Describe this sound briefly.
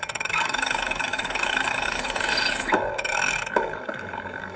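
Cyclocross bike in motion heard close to the rear wheel: the chain, drivetrain and frame rattle over rough ground.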